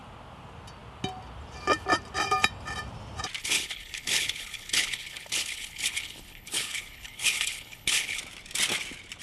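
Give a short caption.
Shovel and rake working loose soil and grass on a canvas drop cloth: a run of scraping, scooping strokes and sharp knocks.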